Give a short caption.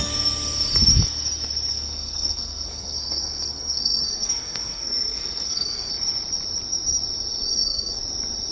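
Chorus of singing insects: a steady, high-pitched ringing trill.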